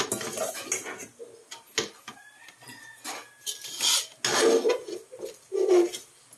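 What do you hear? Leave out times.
Metal spatula scraping and stirring fried rice vermicelli in a steel wok, in irregular strokes.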